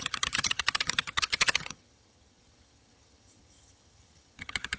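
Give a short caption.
Continuous typing on an Akko ACR Pro Alice Plus mechanical keyboard in stock form: Akko CS Crystal linear switches, a polycarbonate plate and Milk Cover Cherry-profile PBT keycaps.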